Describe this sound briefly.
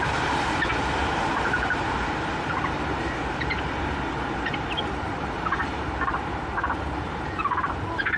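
Gray langurs wrestling, giving a rapid series of short, high calls.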